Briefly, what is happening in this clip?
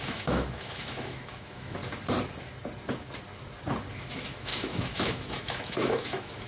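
Plastic fish bag crinkling and rustling as fingers work at the tight rubber band around its neck, with irregular sharp crackles.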